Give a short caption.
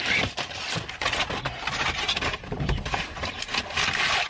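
Crumpled kraft packing paper rustling and crinkling as hands dig through a cardboard box, with cardboard flaps rubbing, in irregular crackling bursts.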